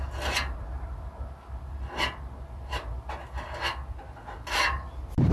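Five short, separate rasping strokes of something abrasive rubbed by hand across a surface, over a faint low hum. About five seconds in it cuts suddenly to loud wind buffeting the microphone.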